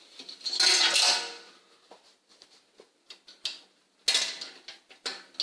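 Metal hooks of elastic bungee cords clattering and clicking against the steel frame of a ski-simulator exercise machine as a cord is stretched and hooked into place. There is one loud rattling clatter about a second in, then several lighter clicks and knocks.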